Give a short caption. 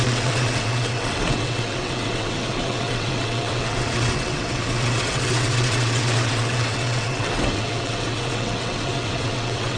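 A machine motor running with a steady low hum and an even hiss.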